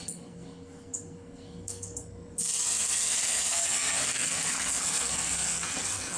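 Cooked beans and their broth poured into a frying pan of hot lard, sizzling loudly as the liquid hits the fat. The sizzle starts suddenly about two and a half seconds in and slowly dies down.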